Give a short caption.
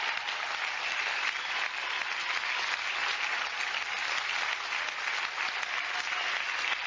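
Theatre audience applauding: dense, steady clapping that carries on without a break.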